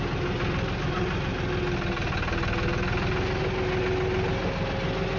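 Compact farm tractor's diesel engine running steadily as the tractor drives along, a fast even chugging with a steady whine over it.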